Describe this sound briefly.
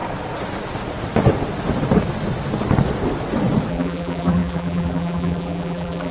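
Thunderstorm: heavy rain falling steadily, broken by several cracks and rumbles of thunder.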